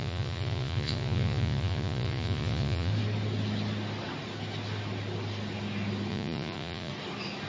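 Steady low mechanical hum of a running motor, swelling slightly about one and a half seconds in and easing after.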